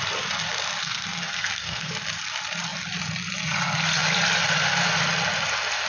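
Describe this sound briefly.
Hot oil sizzling steadily in a pan as potato pinwheel samosas deep-fry.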